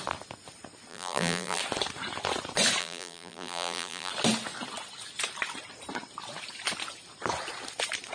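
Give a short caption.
Someone pushing on foot through dense, muddy swamp undergrowth.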